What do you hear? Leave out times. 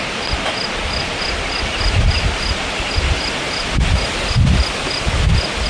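Outdoor field ambience.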